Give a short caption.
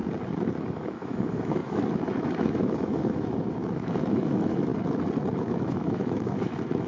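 A car driving along.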